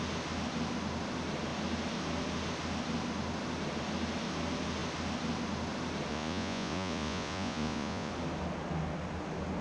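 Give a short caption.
Turboprop aircraft engines running on an airport apron.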